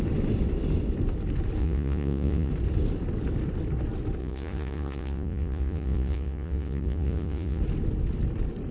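Wind buffeting the microphone of a camera carried on a mountain bike ride: a loud, steady rumble, with a few faint clicks about halfway through.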